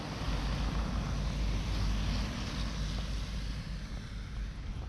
Soundscapes > Urban
Car with studded tires recorded on phone